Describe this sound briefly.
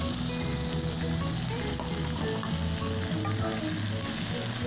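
Food sizzling in frying pans on the stove, a steady hiss, with a few light clinks of a metal serving spoon against the pan and plate.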